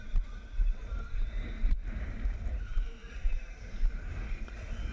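A horse cantering under its rider, its hoofbeats coming as pulses about twice a second, heard over a heavy wind rumble on the microphone of a rider-mounted action camera.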